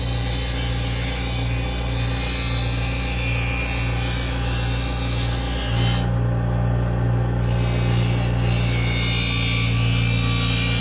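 Electric bench grinder running with a steady motor hum while a thin metal rod is ground against its wheel, making a harsh grinding hiss. The grinding breaks off for about a second around six and a half seconds in, then starts again.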